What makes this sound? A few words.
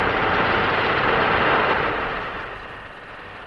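shipyard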